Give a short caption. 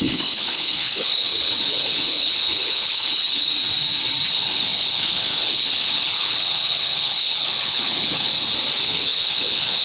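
A steady high hiss, with a few faint taps and scrapes of a trowel working mortar under it.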